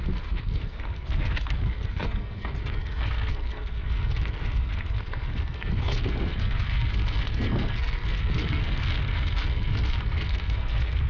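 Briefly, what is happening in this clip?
Wind rumbling on a handheld camera's microphone while a person moves along a trail, with irregular crackling footsteps throughout.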